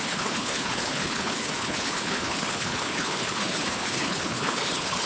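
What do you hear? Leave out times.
Waterfall: falling water rushing and splashing in a steady, even roar of noise.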